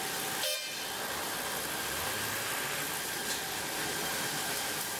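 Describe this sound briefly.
Asphalt plant machinery running: a loud, steady noise with a few constant tones on top.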